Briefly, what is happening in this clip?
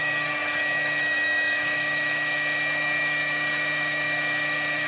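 CNC door-processing router spindle running steadily with a high whine.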